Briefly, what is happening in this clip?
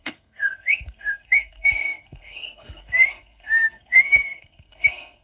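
A person whistling a quick string of short, breathy notes that slide up or down in pitch, with no steady tune.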